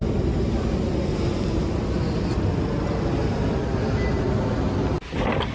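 Steady outdoor street noise with a low traffic rumble, cutting off abruptly near the end.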